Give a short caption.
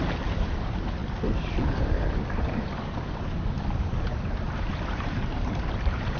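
Wind rumbling on the microphone over water washing along the hull of a rowing eight, with a couple of rowers taking light strokes and small clicks now and then.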